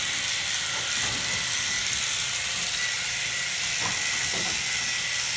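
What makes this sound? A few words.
gas hiss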